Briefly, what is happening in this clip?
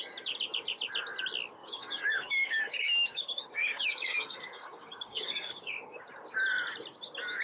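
Several songbirds chirping and singing in a busy, unbroken chorus of short chirps, trills and whistles.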